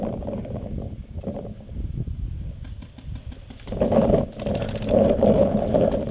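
Rumbling handling and movement noise on a barrel-mounted action camera as the player moves between bunkers. About four and a half seconds in comes a quick burst of paintball marker shots, a rapid string of sharp cracks lasting about half a second.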